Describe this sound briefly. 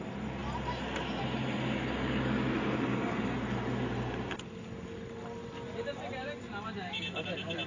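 A vehicle engine running steadily under a background murmur of people's voices.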